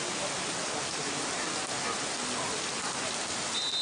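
Heavy rain falling steadily on a waterlogged football pitch, an even hiss. Near the end a short high whistle sounds, the referee's whistle.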